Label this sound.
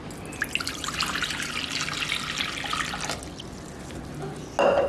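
pouring water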